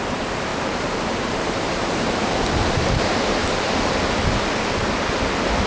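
Blizzard wind gusting through the trees: a steady rushing that swells slightly in the middle, with a few low thumps of wind buffeting the microphone.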